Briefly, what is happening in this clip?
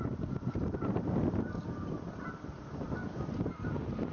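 Distant rumble of an Air Canada Rouge Boeing 767-300ER's jet engines as it rolls along the runway, with gusty wind buffeting the microphone.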